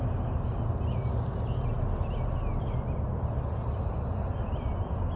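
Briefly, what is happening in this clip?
Outdoor ambience: a steady low rumble with scattered high chirps and trills of small birds.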